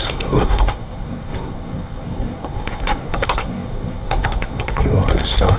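Computer keyboard typing in short bursts of keystrokes with pauses between them, over a steady low hum.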